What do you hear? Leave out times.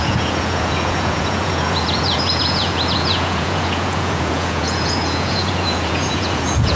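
Small songbirds chirping and trilling at a distance.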